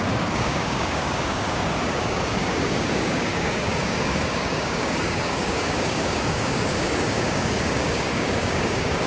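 Ocean surf breaking and washing up on a sandy beach, a steady rushing noise, with wind rumbling on the microphone.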